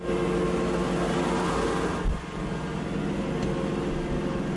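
Kubota tractor engine running steadily, heard from inside the cab, with a short low thump about two seconds in.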